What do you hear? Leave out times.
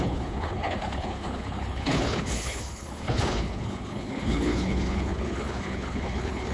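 Diesel engine of a Mack MR front-loader garbage truck with a McNeilus Atlantic body, running and changing pitch as it revs.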